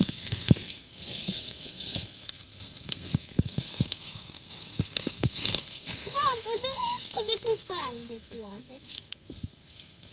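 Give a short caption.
Footsteps rustling and crunching through dry fallen leaves, an irregular run of crackles and scuffs.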